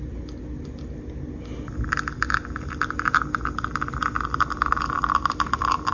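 Espresso from a Flair PRO 2 manual lever espresso maker pouring into a glass cup, starting about one and a half seconds in. It is a thin trickling tone full of fine crackles that slowly falls in pitch, then cuts off suddenly at the end.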